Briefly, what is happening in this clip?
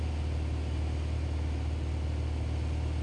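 Single-engine light aircraft's piston engine and propeller running steadily as heard inside the cockpit, on approach to land.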